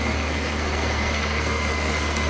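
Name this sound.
skid steer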